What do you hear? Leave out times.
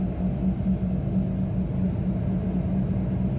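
Steady engine and road drone of a moving bus heard from inside the cabin, with a constant low hum.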